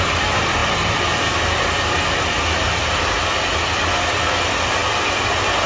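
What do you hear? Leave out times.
Steady background noise.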